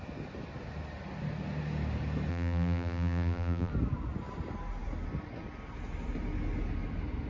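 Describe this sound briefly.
GWR Class 165/166 Turbo diesel multiple unit pulling out of the platform, its underfloor diesel engines working hard.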